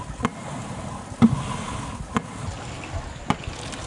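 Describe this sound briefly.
Water-powered hammer pounding iron ore.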